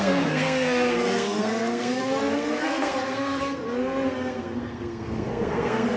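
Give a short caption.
Motorcycle engines revving hard, their pitch repeatedly climbing and dropping as the bikes accelerate and shift gears.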